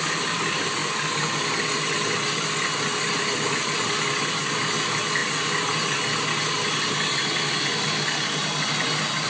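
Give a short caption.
4.3-litre MerCruiser MPI V6 marine engine idling steadily at closed throttle.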